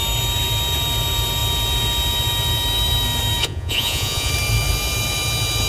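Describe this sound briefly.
Cordless drill spinning a fuel injector held in its chuck as a makeshift lathe while a tool is pressed against it to turn down the o-ring groove.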